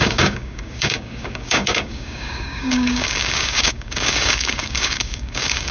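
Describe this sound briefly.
Plastic-wrapped packs of toilet paper crinkling and knocking as they are handled on a store shelf.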